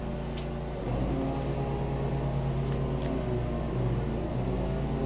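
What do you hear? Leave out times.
A steady low machine hum with a few faint clicks from playing cards being handled.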